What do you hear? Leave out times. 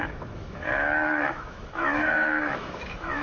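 Tamaraw (Mindoro dwarf buffalo) calling.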